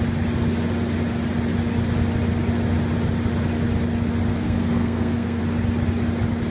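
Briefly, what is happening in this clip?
Plastic bottle recycling line running: a loud, steady machine hum with a deep drone and a constant higher tone over a continuous mechanical noise.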